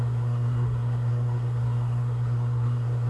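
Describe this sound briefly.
A steady low hum with fainter steady tones above it, and a few faint clicks.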